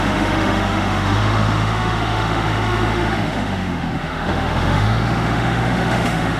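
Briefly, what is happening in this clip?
Tractor engine running hard under load in mud, its pitch dropping and climbing again several times as throttle and load change.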